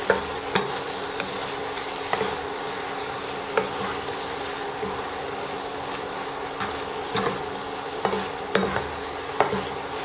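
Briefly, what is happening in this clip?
Pumpkin and egg stir-frying in a nonstick frying pan: a steady sizzle with irregular scrapes and taps of a wooden spatula against the pan as the food is turned.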